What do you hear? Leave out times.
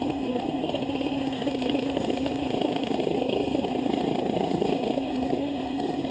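Dirt bike engine running steadily under the rider.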